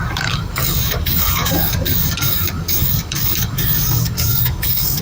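Aerosol spray-paint can hissing faintly in short passes, with brief breaks about twice a second.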